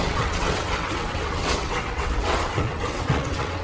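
A Ridgeback-mix dog panting.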